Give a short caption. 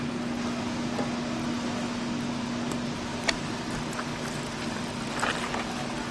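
Smoked pork shoulder being pulled apart by gloved hands in a stainless steel pan: soft tearing of the meat with a few sharp clicks and knocks against the pan. Under it runs a steady machine hum.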